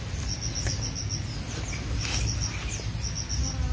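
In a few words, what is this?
insects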